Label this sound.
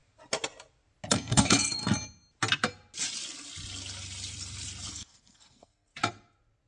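faucet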